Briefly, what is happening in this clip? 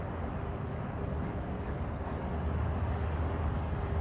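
Steady low mechanical rumble and hum of distant heavy machinery.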